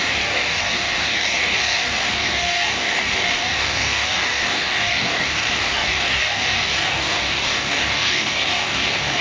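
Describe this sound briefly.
Band sawmill machinery running with a steady mechanical drone and low hum.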